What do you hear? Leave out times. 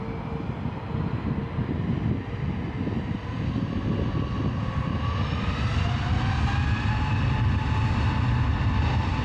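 Airbus A321neo's twin turbofan engines spooling up to takeoff thrust.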